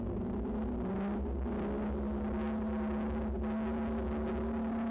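Riding noise of a bicycle picked up by a camera mounted on it: wind buffeting the microphone with a heavy low rumble, tyre rolling noise on asphalt, and a steady droning hum that rises a little about a second in.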